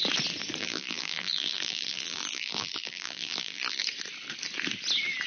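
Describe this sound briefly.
Birdsong: a chorus of small birds chirping and twittering continuously, with many small clicks scattered through it.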